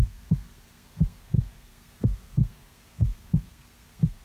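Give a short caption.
Sound-art composition played over speakers.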